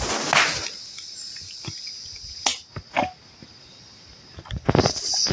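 Large knife chopping raw chicken on a wooden block: a few sharp knocks, the loudest about half a second in, and a scraping stretch near the end. A steady high insect drone runs behind it.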